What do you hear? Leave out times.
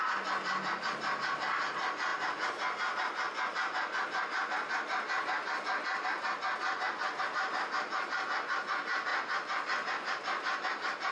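Trix Express H0 model freight train running on metal track: a steady, rapid, evenly spaced clatter from its many wagons' wheels.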